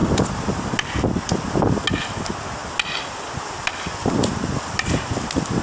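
Fighting sticks clacking together as strikes are blocked, about six sharp, hard knocks roughly a second apart.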